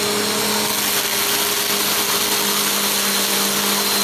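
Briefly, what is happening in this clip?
Bagless upright vacuum cleaner running steadily over carpet.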